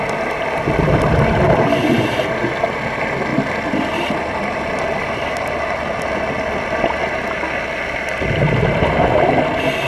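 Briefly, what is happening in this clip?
A scuba diver breathing through a regulator, heard underwater.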